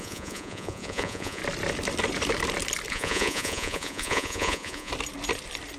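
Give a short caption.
Varla Eagle One off-road electric scooter riding over rough grass, with steady tyre and frame rattle noise throughout.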